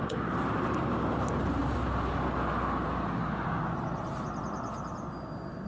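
A road vehicle passing by, its noise swelling over the first couple of seconds and fading away. A few light clicks come at the start, and there is faint rapid ticking near the end.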